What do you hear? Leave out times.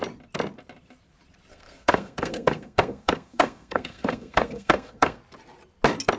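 Cleavers chopping raw pork on round wooden chopping blocks.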